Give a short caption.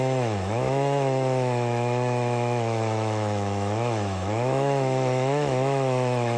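Holzfforma G660 two-stroke chainsaw at full throttle, ripping a slab from a red oak log in a chainsaw mill.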